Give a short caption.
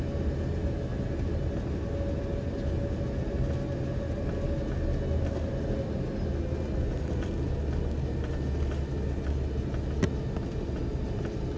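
Airbus A330-300 with Rolls-Royce Trent 700 engines: a steady, loud engine drone and rumble heard on board.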